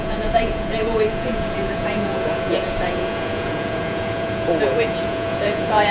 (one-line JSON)
{"title": "Williams Press, Maidenhead, Windsor and Maidenhead, UK - Litho plates being burned", "date": "2014-10-02 15:09:00", "description": "In this recording, the production manager at Williams Press - Mo - talks through how the Litho-plates are created for the Litho-printing process. She explains that there are four plates per 2-page spread in every book: one for each layer of ink. The sounds you can hear are mostly of the lasers inside the machine burning the impressions for each ink layer, but at the end there is a wondrous metallic sound of the freshly burned plates emerging from the machine with a slight wobble...", "latitude": "51.53", "longitude": "-0.73", "altitude": "30", "timezone": "Europe/London"}